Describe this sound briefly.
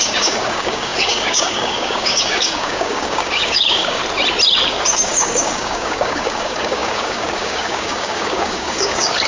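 A forest brook running steadily over rocks, with songbirds singing over it.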